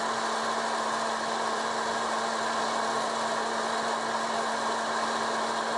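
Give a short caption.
Hot-air popcorn maker's blower fan running steadily with a constant low hum, blowing hot air over corn kernels that have not started popping yet.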